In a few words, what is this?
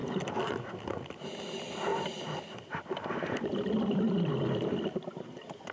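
scuba breathing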